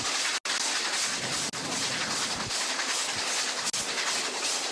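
Steam-hauled passenger train running at speed, heard from an open carriage window: a steady rush of wind and rolling noise. It cuts out for an instant twice.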